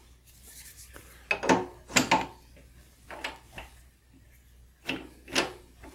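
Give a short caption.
Steel thumbwheel being unscrewed by hand from a milling machine's knee-crank shaft and the metal crank handle slid off.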